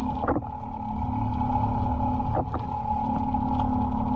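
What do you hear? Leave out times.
The boat's engine heard underwater as a steady droning hum at two held pitches over a low rumble, with a few sharp clicks and knocks from the trap and rope as the fish trap is hauled up.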